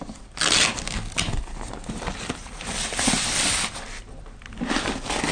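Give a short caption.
Crinkling and rustling of the white protective wrap around a network router as it is pulled off.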